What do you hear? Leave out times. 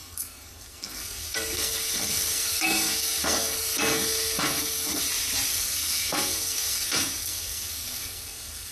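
Food frying in hot oil in a pan, sizzling in two louder surges, with a spatula repeatedly knocking and scraping against the pan as it is stirred.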